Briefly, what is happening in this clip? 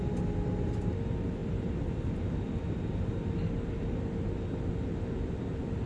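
Airbus A320 cabin noise on descent: a steady rush of airflow and engine hum. Faint steady tones ride on it and shift slightly in pitch a couple of times.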